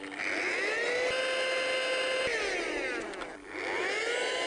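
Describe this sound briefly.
Small handheld electric air pump spinning up with a rising whine and running steadily as it inflates an inflatable pillow.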